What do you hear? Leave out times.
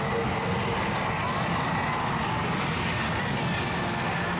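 Aircraft engine noise, loud and steady.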